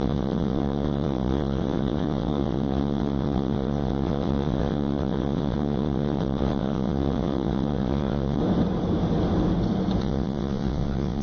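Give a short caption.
Airbus A320 cabin during the landing rollout.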